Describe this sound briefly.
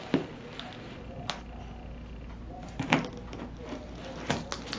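Cardboard shipping box being handled and turned on carpet: scattered knocks and taps.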